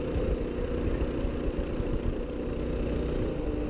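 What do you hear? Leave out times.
Mini bike's small single-cylinder engine running steadily at riding speed, with wind buffeting the microphone.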